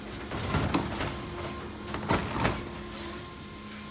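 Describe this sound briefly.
Electric Mack LR New Way Sidewinder side-loader garbage truck working at the kerb.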